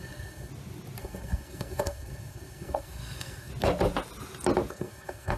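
Small sharp metal clicks and taps of a hand tool pressing tiny model-railroad spikes into wooden ties beside the rail, a quick cluster about four seconds in and a few more near the end.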